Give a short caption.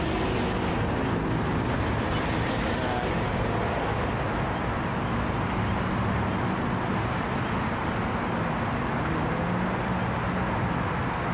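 Road traffic: cars driving past on a city street in a steady wash of tyre and engine noise.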